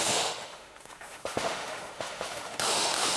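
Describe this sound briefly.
Handgun shots fired in rapid pairs and short strings with brief pauses between, each crack echoing briefly. In the latter half a steel target rings after being hit.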